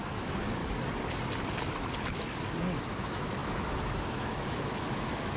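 Shallow river water rushing steadily over a concrete bank, with a few light ticks and splashes near the start.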